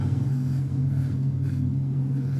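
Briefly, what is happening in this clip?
Edwin Jagger double-edge safety razor with a King C. Gillette blade scraping through lathered beard stubble in many short strokes, over a steady low hum.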